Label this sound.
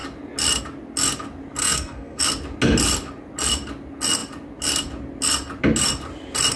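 ratchet wrench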